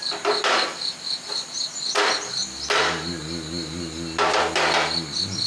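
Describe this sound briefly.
Insects chirping steadily in a high, pulsing drone, with several sharp knocks and clatters.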